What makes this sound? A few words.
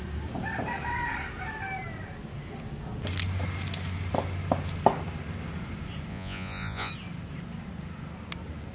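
rooster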